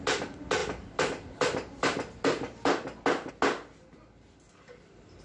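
Hammer blows on a wooden plank, a steady run of about two and a half strikes a second with a short ring after each, stopping about three and a half seconds in.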